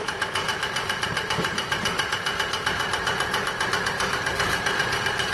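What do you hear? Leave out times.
Hydraulic breaker on an excavator pounding concrete pavement, a rapid, steady hammering over the diesel engines.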